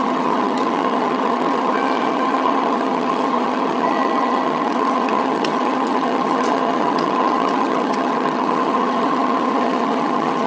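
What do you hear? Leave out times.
JR Kyushu 305 series electric train standing in the station, its onboard equipment giving a steady hum, with a few faint clicks.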